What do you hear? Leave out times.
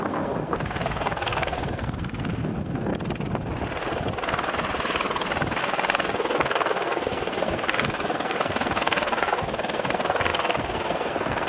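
Helicopter in flight: steady rotor and turbine noise with a fast blade chop.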